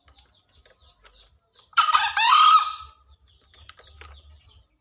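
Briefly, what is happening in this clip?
Green junglefowl rooster crowing.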